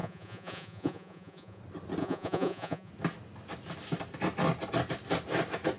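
Packing tape on a cardboard shipping box being cut and scraped open with a small hand tool: a string of quick, irregular scratches and taps, busier in the second half.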